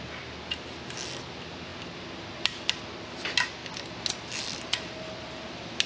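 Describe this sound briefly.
Click-type torque wrench set to 106 inch-pounds clicking off on one oil pan bolt after another as the pan fasteners are brought to final torque.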